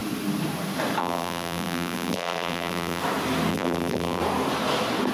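A few scattered knocks and rustles over a steady low background, the loudest a short rustle about two seconds in.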